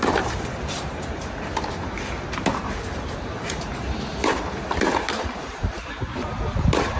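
Tennis ball being hit back and forth in a volley drill on a clay court: sharp pops of ball on racket strings, with softer bounces between, every second or two.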